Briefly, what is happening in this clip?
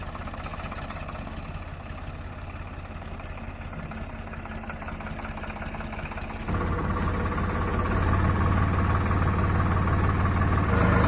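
Diesel engine of a Sonalika DI 42 RX 42 hp tractor running steadily as the tractor is driven, heard close from the driver's seat.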